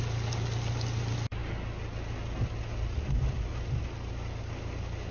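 Rain falling on acacia trees and grass, over a steady low rumble. The sound cuts out for an instant about one and a half seconds in, after which the hiss is duller, with a few low bumps a second or two later.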